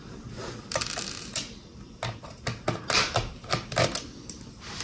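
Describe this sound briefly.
Irregular clicks and taps of a small screwdriver backing screws out of a Dell Latitude 5440 laptop's plastic inner shield, with the plastic parts clacking as they are handled and lifted out.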